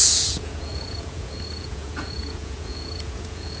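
A cricket chirping faintly and steadily, short high chirps about twice a second, over a low hum.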